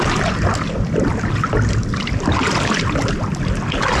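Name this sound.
kayak paddle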